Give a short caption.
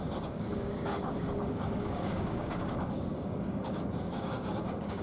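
Inside a long-distance coach on the move: a steady drone of engine and road rumble with rattles and clicks from the cabin.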